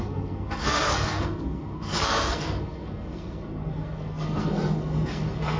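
Metal screed straightedge scraping across freshly poured wet concrete as it is sawn back and forth to strike off the slab, one rasping stroke about every second and a half, the strokes getting fainter and quicker in the second half. A low steady engine drone runs underneath.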